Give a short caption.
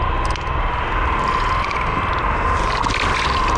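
Wet sloshing and slapping as northern pike are hauled out of an ice-fishing hole and flop on the wet ice, with a few short sharp clicks over a steady low rumble.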